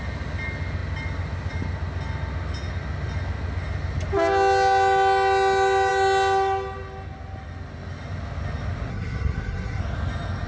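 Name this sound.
train horn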